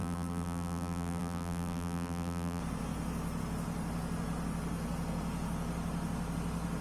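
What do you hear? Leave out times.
Wood-Mizer LT35 bandsaw sawmill running steadily, its band blade resawing a 14-inch-wide kiln-dried red oak board as the board feeds through. The blade is very dull.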